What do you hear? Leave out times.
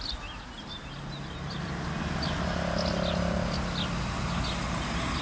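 Summer field ambience: insects chirping and buzzing, with bird calls.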